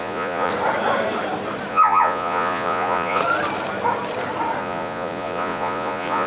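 A German Shepherd gives two sharp barks in quick succession about two seconds in, over a steady background of distant voices.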